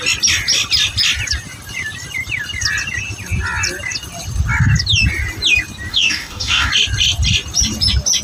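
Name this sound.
birds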